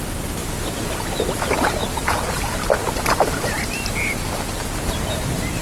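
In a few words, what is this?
water splash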